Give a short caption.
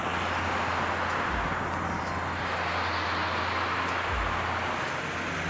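Steady rush of wind and road noise on a bicycle-mounted microphone while riding along a busy road.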